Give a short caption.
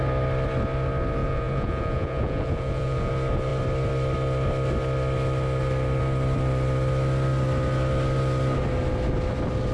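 Speedboat engine running steadily at speed, with water rushing past the hull.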